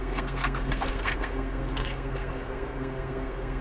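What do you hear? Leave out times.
A tarot deck being shuffled in the hands.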